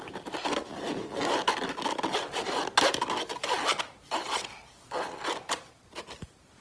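Small whisk scratching and rubbing around in a mesh sieve of flour, in quick, uneven strokes with a few sharper taps against the mesh. The strokes grow sparser and fainter in the last couple of seconds.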